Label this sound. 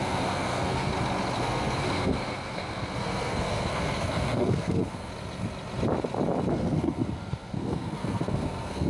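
truck engine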